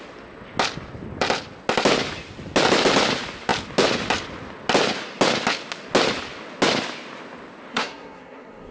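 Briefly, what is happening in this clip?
Category 3 consumer firework compound (a fused cake assembly) firing shot after shot.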